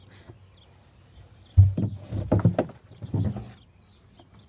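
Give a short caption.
A Hereford steer knocking a tub about with its head against a fence.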